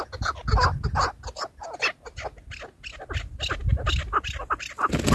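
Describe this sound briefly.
Chukar partridge calling.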